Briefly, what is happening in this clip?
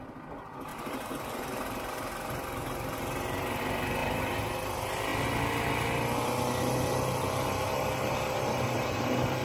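Vintage Ski-Doo snowmobile's two-stroke engine running under way.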